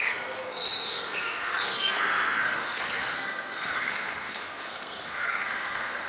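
Wild birds calling and chirping with short high notes throughout, over the slow footsteps of a person walking on wet stone paving.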